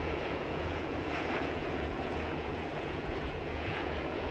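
A formation of Black Hawk helicopters flying overhead: a steady drone of rotor blades and turbine engines.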